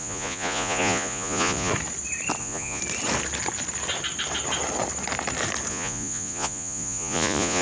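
Woven plastic sack rustling and crinkling as hands hold it open and rummage inside, with irregular crackles and one louder rustle about seven and a half seconds in.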